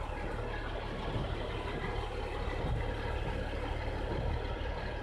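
Yard truck's engine idling steadily, heard from inside its cab, with the even hiss of rain falling on the cab.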